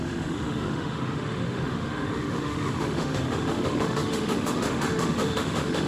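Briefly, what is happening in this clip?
Motorcycle engines running among a large, noisy crowd of football supporters.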